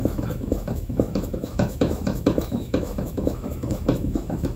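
Screw being tightened into a massage chair's arm piece: a quick, irregular run of small clicks and scrapes from the tool turning.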